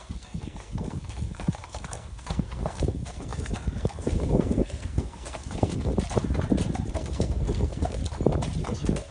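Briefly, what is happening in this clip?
Racehorse's hooves trotting on hard ground, a steady clip-clop that grows louder and fainter at times. This is a trot-up, the horse led up and down so its gait can be checked for soundness.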